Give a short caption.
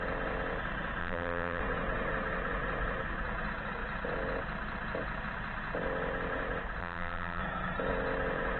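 Radio-controlled model trucks running, a steady mechanical hum of their electric drive and gears.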